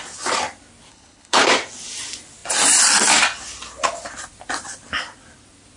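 Hot Wheels blister-card packaging being handled: cardboard and clear plastic rustling and clacking, with a sharp knock about one and a half seconds in and a longer rustle about a second later.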